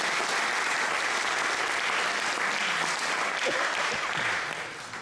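An audience applauding, dying away near the end.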